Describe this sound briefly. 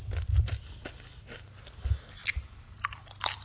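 Crunching and chewing on a crisp chip close to the microphone, in three bouts of bites and chews with short pauses between.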